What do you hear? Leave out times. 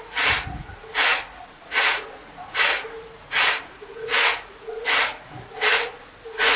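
Kapalbhati breathing.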